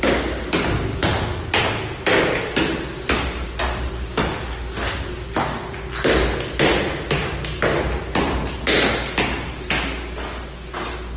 Sound effects > Human sounds and actions
Walking Down Apartment Staircase
Recording of person walking down apartment building staircase (and back up). Recorded August 31, 2025.
apartment, footsteps, staircase